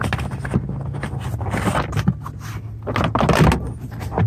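Plastic and metal clicks and rattles from a car seat's trim and seat rail being handled, with a dense cluster of knocks about three seconds in.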